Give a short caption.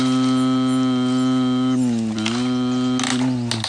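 A child hums a long, steady 'nnn' drone in imitation of a digger's engine.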